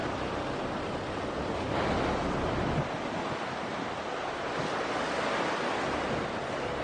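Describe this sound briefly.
Wind gusting on the microphone over the steady rush of river water churned up by the ferry moving through it.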